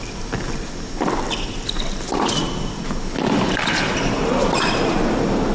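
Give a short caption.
Tennis rally on an indoor hard court.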